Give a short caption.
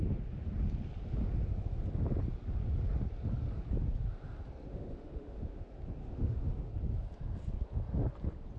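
Wind buffeting the microphone.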